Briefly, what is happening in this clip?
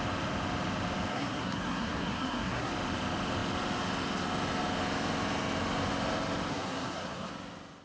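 Car driving along a road, heard from inside the moving car.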